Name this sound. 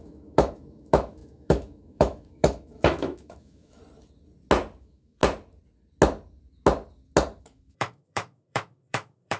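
hammer on anvil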